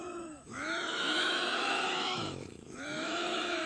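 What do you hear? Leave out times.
Bobcat yowls.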